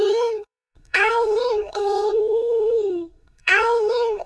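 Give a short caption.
A child's voice singing three short phrases with a gap between each, every phrase ending on a long held note.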